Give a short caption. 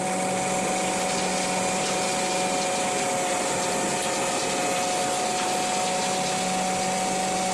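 Atlas RM 1050 mini concrete batching plant running.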